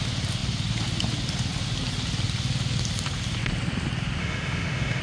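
Steady low rumble of outdoor background noise with scattered faint ticks, and one sharp click about two-thirds of the way through.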